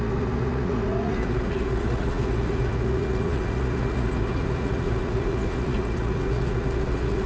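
Older John Deere combine running at working speed, heard from inside its cab, with a steady low drone and a higher whine, as its corn head feeds into standing corn. One of the steady tones drops out about one and a half seconds in.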